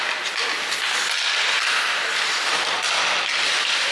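Hockey skates scraping and carving on the ice, with a few sharp clacks of sticks and puck.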